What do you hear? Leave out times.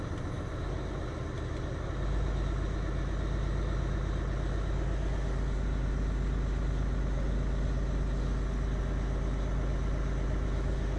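Mack Pinnacle truck's diesel engine idling in the cab while warming up from a cold start.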